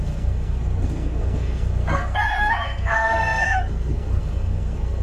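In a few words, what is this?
rooster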